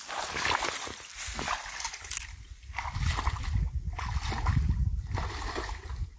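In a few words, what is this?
wading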